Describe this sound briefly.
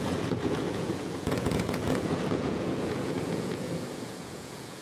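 Fireworks display.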